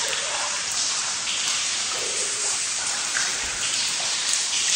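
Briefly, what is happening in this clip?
Water dripping and falling like rain from the roof of a wet brick railway tunnel: a steady hiss of many drops with no pause.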